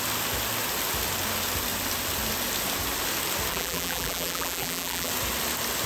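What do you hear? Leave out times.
Rushing river water splashing over a weir and pouring off the paddles of a turning wooden water wheel, a steady, even rush of water.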